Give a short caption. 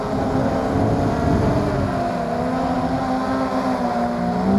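MJX Bugs 3 quadcopter's brushless motors and propellers buzzing close to the gimbal camera slung beneath it, the pitch rising and falling with the throttle.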